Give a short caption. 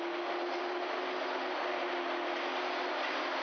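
Jet airliner on the apron.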